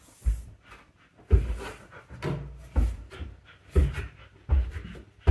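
Footsteps going down wooden stairs: a series of heavy thumps, about one a second.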